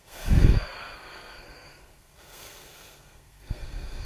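A short, forceful exhale through the nose about half a second in, then quiet, then breathing with a low rumble in the last second or so.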